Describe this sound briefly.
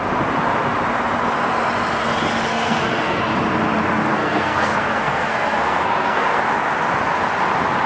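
Steady hiss and hum of road traffic, with no single vehicle standing out.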